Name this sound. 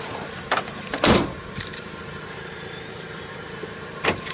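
car door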